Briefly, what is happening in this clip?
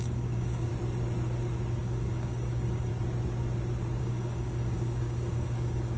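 Mr. Heater Big Maxx MHU50 gas unit heater: its combustion air blower hums steadily.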